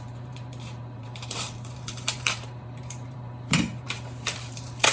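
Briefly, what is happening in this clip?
Plastic packaging being cut and pulled off an office-chair backrest.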